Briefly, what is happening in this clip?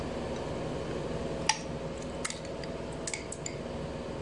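Kitchenware clinking as curd is scooped from a cup into a plastic mixer jar: a run of short, sharp taps and clicks.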